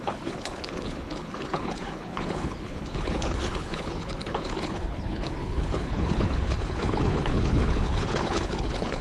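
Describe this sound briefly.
Wind rushing over the microphone and tyres rolling on a dirt trail while riding an electric bike, with scattered knocks and rattles from bumps.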